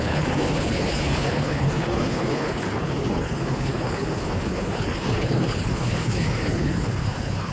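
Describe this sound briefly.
Steady city street traffic: vehicle engines running with a low hum, and tyre noise.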